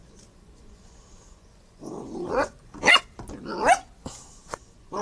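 Puppy whining and yipping: a few short, high cries rising in pitch from about two seconds in, then a louder, wavering whine at the end.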